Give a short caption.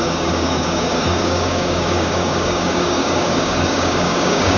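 Aircraft noise in flight: a steady rushing of engine and airflow.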